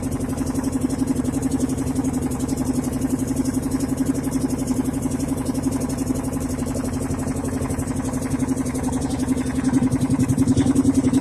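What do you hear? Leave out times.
A motorboat's engine running steadily, a constant low hum that swells slightly in loudness now and then.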